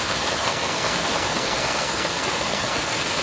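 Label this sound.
waterfall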